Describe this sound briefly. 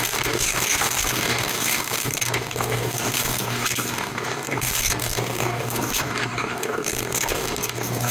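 Shark Navigator upright vacuum running and sucking up crunchy debris: a steady motor hum under a constant stream of clicks and rattles.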